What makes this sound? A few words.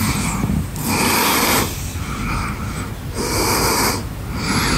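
breathing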